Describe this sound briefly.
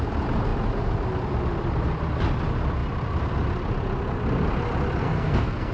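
Diesel farm tractors, mostly John Deeres, driving past close by one after another in a convoy, engines running steadily. The engine notes shift slightly as each tractor goes by.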